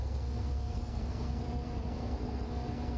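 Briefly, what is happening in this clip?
Volvo B7TL double-decker bus on the move, heard from inside on the upper deck: a low engine drone under a steady, hoover-like whine.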